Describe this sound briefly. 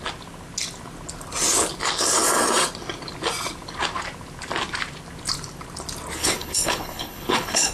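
Close-up chewing of sesame-marinated jellyfish strips, a run of crisp, crunchy bites with a few louder bursts.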